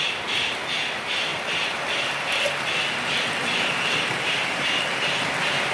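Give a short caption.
O scale model freight train rolling past on the layout's track.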